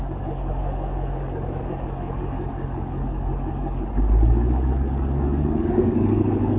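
Dodge Challenger widebody's V8 rumbling as it rolls out at low speed. About halfway through, the throttle opens and the exhaust gets suddenly louder, its note climbing as the car pulls away.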